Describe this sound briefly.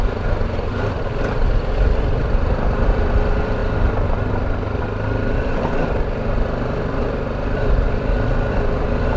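BMW G310GS single-cylinder motorcycle engine running steadily while riding on a rocky dirt mountain track, with heavy wind rumble on the microphone.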